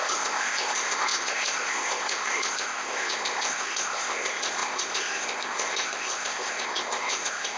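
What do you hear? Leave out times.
KitchenAid KSMC895ER commercial stand mixer running steadily on speed 2, its dough hook kneading stiff, still-dry pizza dough in the steel bowl. A constant motor-and-gear whir is dotted with many quick little ticks and knocks.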